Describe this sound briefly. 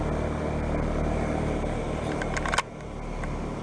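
Carrier Comfort series heat pump outdoor units running in heat mode: steady hum of compressors and condenser fans.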